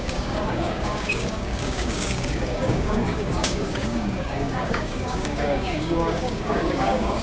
Chick-fil-a in Boone, North Carolina